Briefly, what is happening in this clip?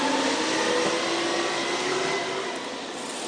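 A car engine accelerating.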